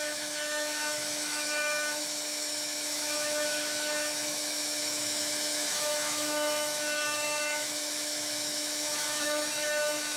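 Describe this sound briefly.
CNC router spindle carving a relief pattern into a wooden panel: a steady whine with the hiss of the bit cutting wood.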